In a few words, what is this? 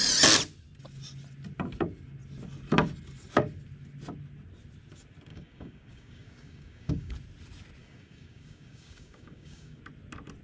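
cordless drill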